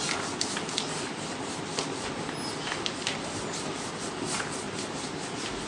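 Whiteboard eraser rubbing across a whiteboard, wiping off a marker drawing in a run of quick irregular strokes.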